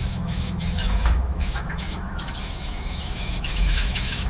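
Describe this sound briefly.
Aerosol spray-paint cans hissing in many bursts, some short and quick, some long unbroken strokes.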